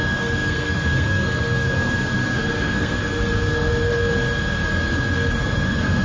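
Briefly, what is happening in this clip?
Intermac Master CNC machine running: a steady high-pitched whine.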